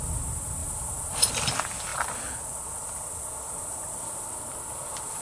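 Steady high-pitched chirring of insects such as crickets, with a few faint crackles between about a second and a half and two seconds in.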